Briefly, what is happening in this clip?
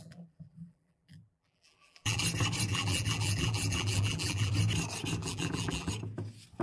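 Flat sharpening stone on a guided sharpening jig rubbing back and forth along the steel edge of an old mortising axe in quick strokes, with two long runs of strokes and sparser ones between them.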